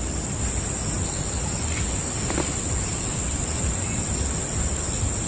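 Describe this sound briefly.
Insects singing in a steady, high-pitched drone over a low rumble.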